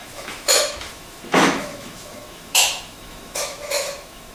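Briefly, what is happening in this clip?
Dishes and utensils handled at a kitchen counter.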